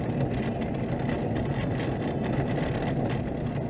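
A vehicle driving on a gravel road, heard from inside the cab: a steady engine hum and tyre noise on the gravel, with faint ticks of stones under the tyres.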